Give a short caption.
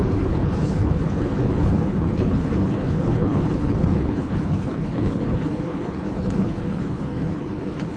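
Taxi cabin noise while driving: steady engine and tyre rumble heard from inside the car.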